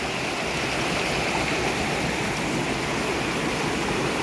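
Steady rushing of a mountain stream.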